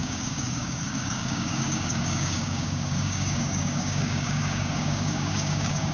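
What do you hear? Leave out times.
A steady low engine hum, like a motor idling, holding level throughout.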